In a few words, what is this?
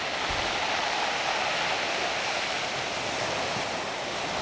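ocean waves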